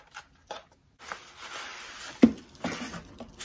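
Small cardboard box being handled and opened, with scattered rustling and scraping of its packaging and one sharp knock about halfway through.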